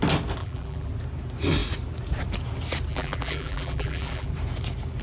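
Trading cards handled and slid against each other by hand: two soft rustles, about a quarter second and one and a half seconds in, then a run of faint light clicks as the cards are shifted through.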